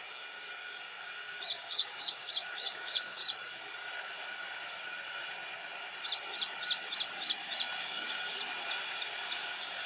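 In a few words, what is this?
bird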